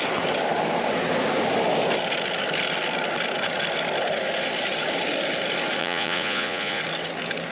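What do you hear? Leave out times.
Motorway traffic passing close by on a wet road: a continuous hiss of tyres on wet asphalt, swelling and easing as vehicles go past.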